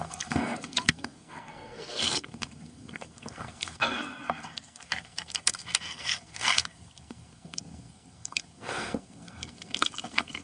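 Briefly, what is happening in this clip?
Close-miked eating of ramen with black tiger shrimp: wet chewing with many short mouth clicks and smacks, and noodle slurping.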